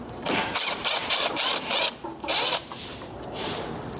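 Cordless impact driver with a 10 mm socket running in a series of short bursts, backing out the screws across the truck's front radiator support.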